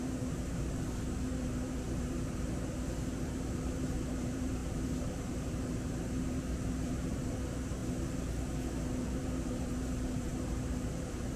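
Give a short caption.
Steady hum inside a standing Muni light rail car, its ventilation and onboard equipment running.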